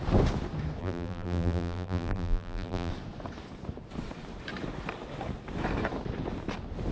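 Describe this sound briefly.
Backcountry skis sliding and turning on snow on a downhill run.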